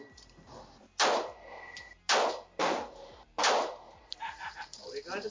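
A 9mm semi-automatic pistol fired four times at uneven intervals, roughly half a second to a second apart. Each shot is a sharp crack followed by a short echo.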